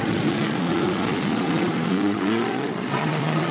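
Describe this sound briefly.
Several small-car engines revving and racing at once, their pitches rising and falling over one another, as derby cars drive and ram each other, with a few sharp knocks of collisions.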